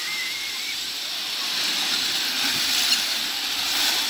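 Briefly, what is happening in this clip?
Metal roller slide rattling steadily under a rider going down it, the rollers spinning in a continuous rolling clatter.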